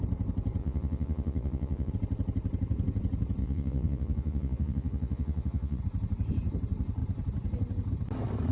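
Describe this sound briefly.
Quad (ATV) engine running steadily under way.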